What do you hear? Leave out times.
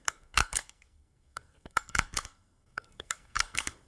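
Sharp mechanical clicks from small handheld plastic-and-metal gadgets worked close to a microphone.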